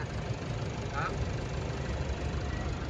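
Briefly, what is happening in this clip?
Isuzu MU-X's 1.9-litre four-cylinder turbodiesel idling steadily and quietly, heard over the open engine bay, with the air conditioning switched on.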